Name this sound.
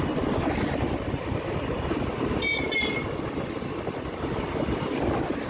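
motorcycle ride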